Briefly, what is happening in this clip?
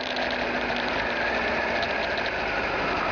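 Kawasaki ZZ-R1100's carbureted inline-four motorcycle engine running at low road speed, its pitch rising and falling with the throttle, under a steady rush of wind noise.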